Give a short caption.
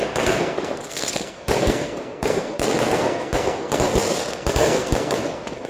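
Aerial fireworks going off: many sharp bangs in quick, irregular succession over a continuous crackling hiss, with a few louder blasts.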